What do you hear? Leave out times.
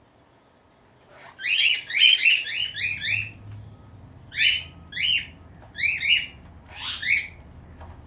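Cockatiels calling: many short, high calls in quick runs of several.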